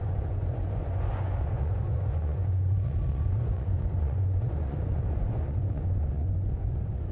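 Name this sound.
rumble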